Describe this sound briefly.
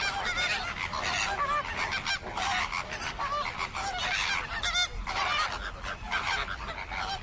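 A flock of flamingos honking.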